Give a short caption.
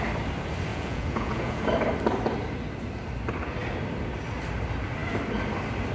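Norfolk Southern intermodal freight train's double-stack container well cars rolling past.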